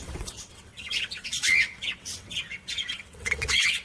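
Budgerigar warbling: quick runs of high chirps, clicks and squawks with short breaks, loudest in the middle and again near the end.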